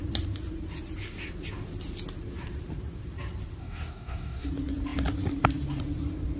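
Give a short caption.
Kittens playing with toys on a tiled floor: scattered light taps and clicks, over a steady low hum.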